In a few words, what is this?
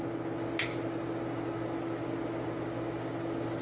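seasoning shaker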